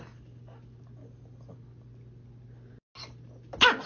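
A small dog gives one loud, sharp yap near the end, looking up at a cat swatting at it from a table above, over a low steady hum.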